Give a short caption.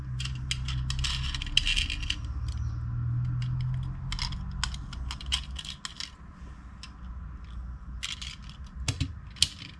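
Small diecast metal toy cars and a clear plastic blister tray being handled: scattered sharp clicks, taps and plastic crackles over a low steady hum.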